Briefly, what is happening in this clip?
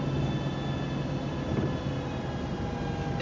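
Interior of a MAZ 203 low-floor city bus underway.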